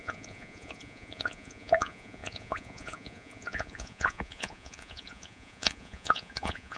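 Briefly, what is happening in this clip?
Underwater sound in an aquarium tank: the submerged filter pump hums steadily, with scattered clicks and drips of water.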